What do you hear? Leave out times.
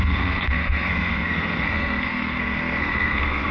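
Dirt bike engine revving up and down through the gears under way, heard through a helmet camera with wind rush.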